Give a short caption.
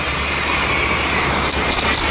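Sea surf breaking and washing over rocks, a steady rushing noise.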